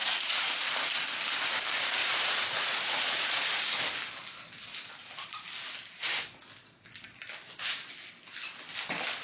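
Plastic polybag packages crinkling and rustling as an armful of them is gathered up and handled. The crinkling is loud and continuous for about the first four seconds, then quieter, with one sharp crackle about six seconds in.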